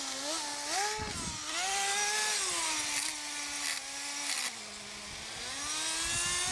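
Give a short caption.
Kyosho Nitro Blizzard's small .11 two-stroke nitro engine running, its pitch rising and falling over and over as the throttle is opened and closed, with steady stretches at a lower running speed in between.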